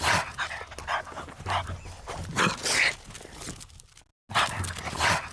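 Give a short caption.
A dog sniffing the ground: quick runs of short, breathy sniffs, broken by brief pauses.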